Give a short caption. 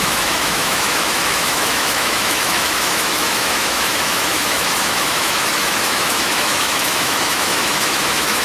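Steady rain falling.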